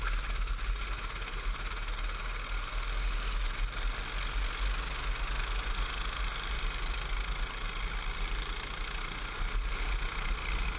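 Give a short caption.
Racing kart engine running hard on the track, heard from a camera mounted on the kart, with a steady low rumble underneath.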